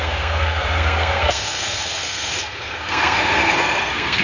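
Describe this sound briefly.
Semi tractor uncoupling from its trailer: loud air hissing that starts suddenly and runs in several long releases over the diesel engine running.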